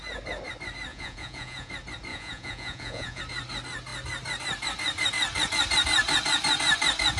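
Honda Civic engine cranked over on its starter without firing, an even churn of about six strokes a second that grows louder in the second half: the engine is being turned over to build oil pressure before its first start.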